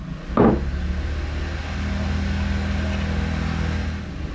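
A single sharp clack of hard objects knocking on a workbench about half a second in, over a steady low hum.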